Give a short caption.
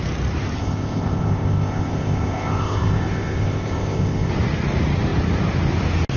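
City street traffic of motorbikes, cars and buses, a steady low rumble of engines and tyres.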